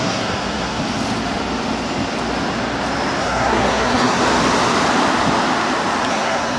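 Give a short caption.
Orion VII city bus passing close and pulling away up the street, its engine running with a high whine over a low hum; the sound swells as it goes by and fades as it draws away.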